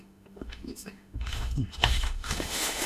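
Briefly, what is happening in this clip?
Close-miked biting and chewing of fresh fruit: a series of sharp, wet crunching bites.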